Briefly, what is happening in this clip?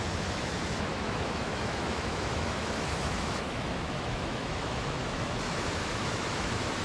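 Mountain stream rushing over small cascades between boulders.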